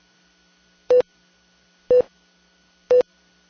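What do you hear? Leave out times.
Countdown-leader beeps on a broadcast tape.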